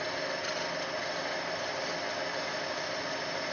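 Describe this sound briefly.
Capstan lathe running steadily with a constant whine, while emery cloth is held by hand against the spinning workpiece to polish it, giving a steady rubbing hiss.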